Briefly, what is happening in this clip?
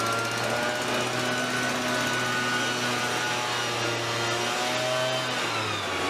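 Several backpack motorized mist-blower sprayers, each driven by a small two-stroke engine, running together at speed.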